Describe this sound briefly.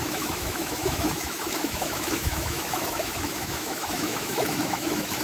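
A stream running steadily.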